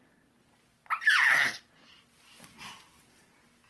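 A six-month-old baby making a pretty funny noise with his voice: one loud, hoarse, breathy burst a little over a second in, then a faint shorter one near three seconds.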